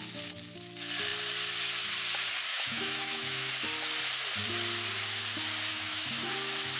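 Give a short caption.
Food frying in a pan with a steady sizzle.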